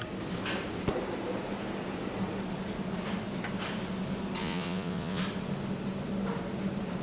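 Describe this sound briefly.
Commercial kitchen sounds: metal pans and utensils clattering and knocking now and then over a steady low machine hum.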